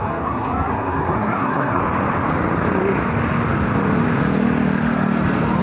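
Loud street traffic: motor vehicles passing close by on the road, with a steady engine tone coming in about halfway through.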